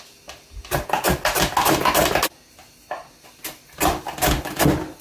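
Hands gathering sliced carrot rounds in a stainless steel mixing bowl: the slices clatter and patter against the metal in two bursts of quick clicks, one about a second in and one about four seconds in.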